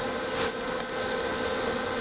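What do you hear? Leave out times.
TIG welding arc on steel auto-body sheet metal, with filler rod being fed into a trim hole: a steady hiss.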